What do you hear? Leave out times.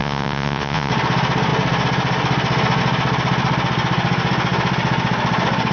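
Gasoline engine of a portable bandsaw sawmill running steadily under load as the blade cuts through an oak log.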